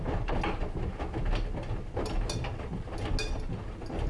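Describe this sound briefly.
Bosch Exclusiv Maxx Comfort WFR160A front-loading washing machine tumbling a wet colour wash.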